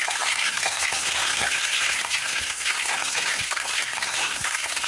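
Vegetable kakiage tempura deep-frying in oil at about 180 °C: a dense, steady crackling sizzle as the batter fritter cooks.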